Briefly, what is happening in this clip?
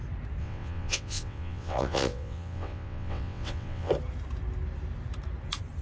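Scattered small clicks and clinks of hands working electrical wires and connectors.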